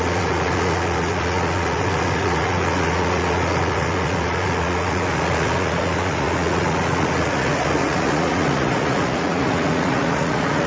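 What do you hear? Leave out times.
Truck-mounted water-well drilling rig running as it drills a borehole: a loud, steady heavy engine drone with an even rushing noise over it.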